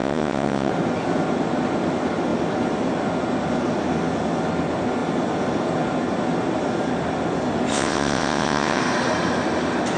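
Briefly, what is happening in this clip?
Nankai Koya Line electric train moving slowly alongside the platform: a steady rumble of motors and wheels.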